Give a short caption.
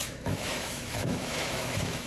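Cardboard shipping box being torn open by hand: flaps and tape ripping, cardboard crackling and rustling, with several short knocks.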